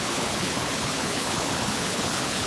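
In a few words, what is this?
stream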